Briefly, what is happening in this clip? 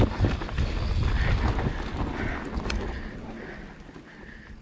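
Mountain bike rolling fast down a dirt flow trail: tyre roar with the chain and frame rattling over bumps and wind on the microphone.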